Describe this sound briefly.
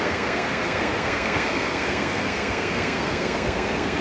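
Ocean surf breaking on a sandy beach, a steady wash of noise without distinct separate crashes.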